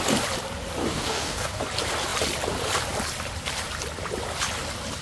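Shallow stream water flowing and splashing around feet wading through it, with wind rumbling on the microphone.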